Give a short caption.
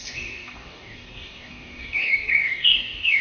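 Small birds chirping.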